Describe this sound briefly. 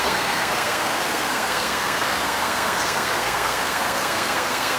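Steady outdoor background hiss, even and unchanging, with a few faint, short, high chirps scattered through it.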